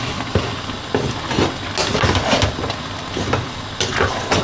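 Wooden spatula stirring chunks of apple in an aluminium pot: scattered light knocks and clicks as the spatula and apple pieces hit the pot, the sharpest about two seconds in.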